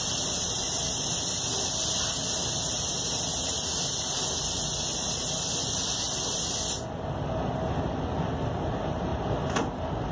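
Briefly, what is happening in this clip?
Iwata Supernova gravity-feed spray gun spraying clear coat onto a car body: a steady hiss of compressed air through the gun.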